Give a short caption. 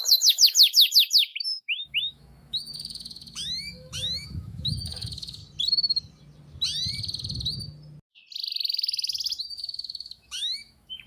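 Domestic canary singing.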